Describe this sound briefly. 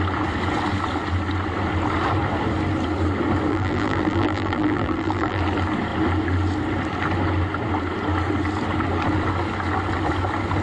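Wake water rushing and splashing along the hull of a Nordic Kayaks Nitro 600 racing kayak as it surfs a motorboat's wake, with wind on the microphone and a steady low drone underneath.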